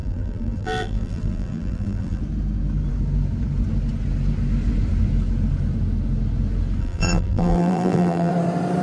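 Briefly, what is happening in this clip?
Inside a car driving on a winding hill road: steady low rumble of engine and tyres.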